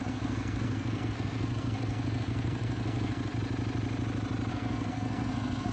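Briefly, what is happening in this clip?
Aprilia RSV 1000 Tuono's 60° V-twin engine idling steadily, without revving.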